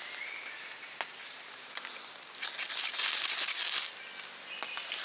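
Ferro rod scraped hard in a quick run of strokes for about a second and a half, starting about two and a half seconds in, showering sparks onto birch bark tinder to light a fire. A few single sharp clicks before and after.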